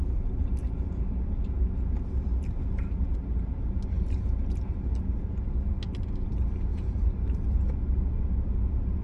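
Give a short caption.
A person biting into and chewing a crispy fried chicken sandwich, with scattered small crunches, over a steady low rumble.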